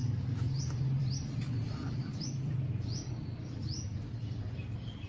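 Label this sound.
bird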